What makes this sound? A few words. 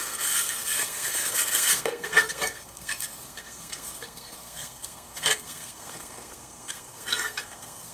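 insulation blanket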